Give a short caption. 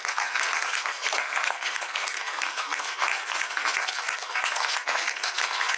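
Audience applauding, a loud, dense patter of many hands clapping that keeps up without a break.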